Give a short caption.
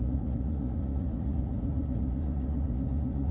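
Diesel multiple-unit train running, a steady low rumble with a faint steady hum above it.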